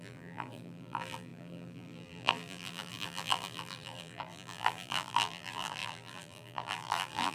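Pantene shampoo and slime activator being stirred into a thick slime in a plastic container: soft, irregular squishing and clicking of the stirring against the container, busier in the second half. A faint steady hum lies underneath.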